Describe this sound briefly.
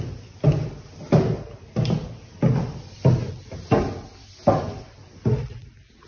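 Footsteps going down a wooden staircase.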